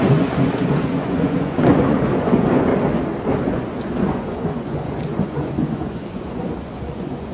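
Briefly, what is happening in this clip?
Thunderstorm with steady heavy rain.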